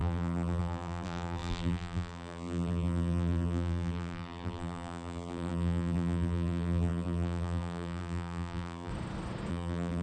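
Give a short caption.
Steady low machinery drone, with a few sharp metallic clicks.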